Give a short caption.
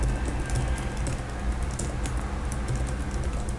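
Typing on a computer keyboard: quiet, rapid key clicks as text is entered into a series of form fields.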